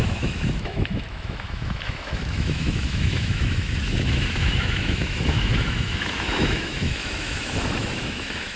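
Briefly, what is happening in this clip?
Mountain bike riding fast down a dirt trail: wind buffeting the camera microphone over the rolling of the tyres on dirt and rocks, with scattered clicks and knocks from the bike rattling over the ground.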